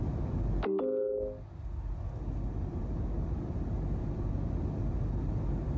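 Steady road and tyre noise inside a moving car's cabin. About half a second in, a brief chime-like ringing tone breaks in over it.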